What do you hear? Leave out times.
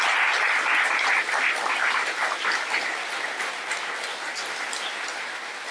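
Audience applauding, a dense wash of many hands clapping.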